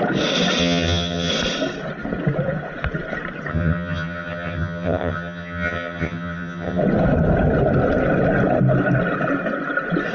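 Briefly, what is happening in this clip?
Scuba diver breathing through a regulator underwater.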